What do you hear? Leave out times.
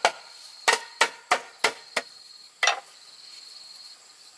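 Steady high-pitched insect drone throughout, broken by clusters of sharp, hard knocks from green bamboo pieces being tapped and fitted together into a chair frame.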